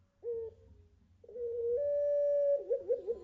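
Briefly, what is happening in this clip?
Puter pelung, a Barbary dove, cooing.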